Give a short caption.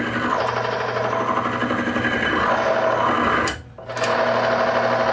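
Falex lubricant tester running, its steel bearing and race turning under load after being wiped dry of lubricant, a steady rhythmic mechanical whir that grows a little louder and does not seize.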